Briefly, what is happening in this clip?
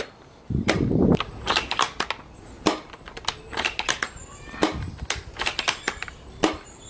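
Cheap plastic toy airsoft sniper rifle being cocked with its bolt and fired again and again: a string of sharp plastic clacks and snaps, with a few heavier, deeper clacks of the bolt. Birds chirp in the background.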